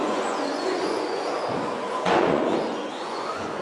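Electric radio-controlled racing trucks running on an indoor track. There is a thin, high motor whine that rises and falls early on, and three sudden thumps and clatters as the trucks hit the track, at the start, a little past halfway and near the end.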